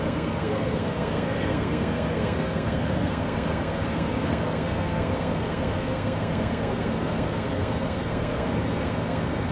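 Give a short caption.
The Cummins ISL inline-six diesel of a 2011 Gillig Low Floor BRT transit bus with an Allison transmission, heard from aboard the bus. The engine runs steadily with a constant low hum.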